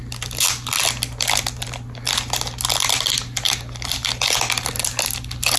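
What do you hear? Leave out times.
Pokémon trading-card booster pack's foil wrapper crinkling and tearing as it is opened by hand, in irregular bursts of crackling.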